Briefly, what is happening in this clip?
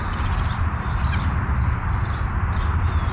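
Many small birds chirping: dozens of short, high chirps and calls scattered through, over a steady background noise.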